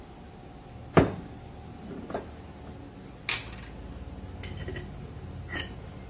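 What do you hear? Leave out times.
Glass sauce bottles and a teaspoon handled on a kitchen counter: four separate knocks and clinks.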